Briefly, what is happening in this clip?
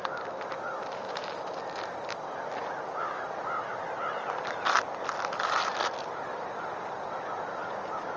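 A flock of waterbirds calling over a river: a dense, continuous chorus of short honking and cawing calls.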